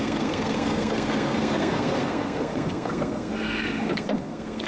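Volkswagen Type 3 Variant's air-cooled flat-four engine idling steadily with the car at a standstill, with one sharp click about four seconds in.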